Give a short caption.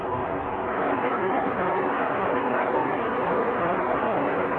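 Shallow river rushing and splashing over rocks in a riffle, a steady rush of water.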